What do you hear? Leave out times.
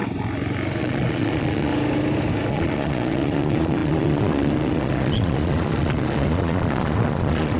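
TrailMaster MB200 motorcycle engine running while the bike is ridden.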